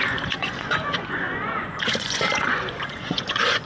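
Metal spoon stirring a thin curry gravy in an aluminium pot: the gravy sloshes and the spoon knocks against the pot a few times in the first second.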